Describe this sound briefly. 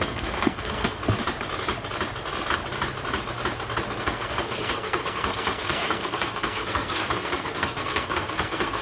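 Backpack sprayer's pump running steadily with a fast, even rattle, while disinfectant hisses out of the spray wand.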